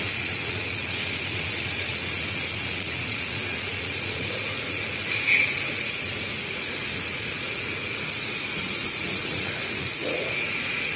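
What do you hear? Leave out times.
Automatic bottle capping and labeling line running.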